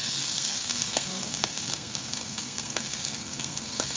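Thick rump steak searing in oil in a hot cast-iron pan: a steady sizzle with scattered sharp crackles.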